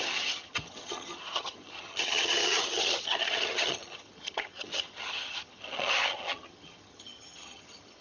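Unboxing handling noise from a metal model engine kit: several bursts of rustling and scraping as the printed card sleeve and plastic parts boxes are handled, then faint light metallic clinks near the end as machined metal crankcase plates are picked up.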